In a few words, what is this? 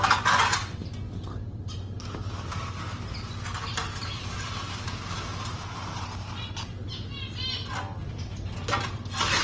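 dish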